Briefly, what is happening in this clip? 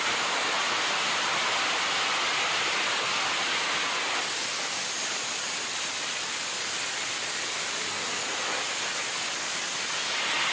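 Tuned underbone motorcycle with an open racing exhaust held at high revs, a loud, steady, hissing blare.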